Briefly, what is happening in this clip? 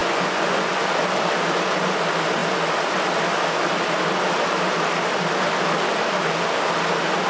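Water rushing steadily through a sewer, an even rush with little low rumble.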